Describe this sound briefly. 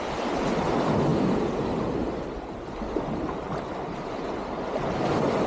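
Small waves breaking and washing up a sandy beach.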